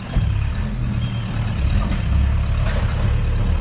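An engine idling, a low steady rumble.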